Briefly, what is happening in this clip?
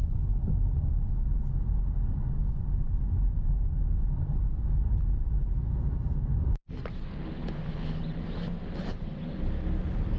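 Car cabin road noise while driving: a loud, steady low rumble of tyres and engine.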